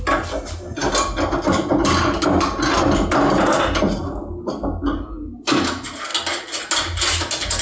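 Metal clicks and scrapes from a brass lock cylinder being handled and clamped in a steel bench vice, with a busier run of clicking after a short lull that stops about a second before the end.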